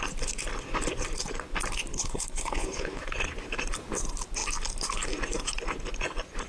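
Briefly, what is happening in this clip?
A person chewing and biting spicy tteokbokki rice cakes and fish balls close to the microphone, with many quick, irregular mouth clicks and smacks.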